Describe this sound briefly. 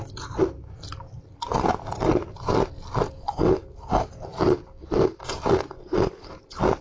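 Hard sweet ice being bitten and chewed.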